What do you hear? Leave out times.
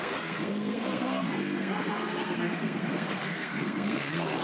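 Motocross bikes racing on a dirt track, engines revving.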